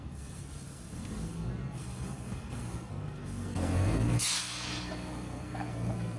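A steady low mechanical hum, with a loud burst of hiss lasting under a second about four seconds in.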